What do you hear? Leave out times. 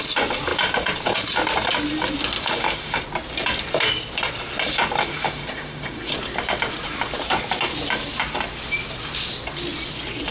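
A small pet rodent running inside a plastic sphere-shaped exercise wheel on a tube cage: a steady, uneven rattle of rapid plastic clicks and ticks as the wheel turns, with louder clattering bursts now and then.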